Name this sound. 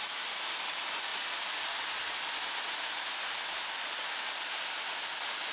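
steam locomotive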